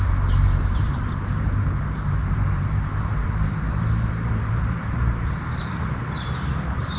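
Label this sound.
birds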